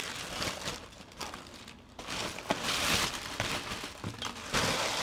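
Clear plastic bag crinkling and rustling in several short bursts while skeins of yarn are handled and pulled out of it.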